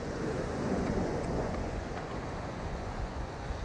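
Sea surf washing and foaming over rocks in a steady rush, with wind buffeting the microphone.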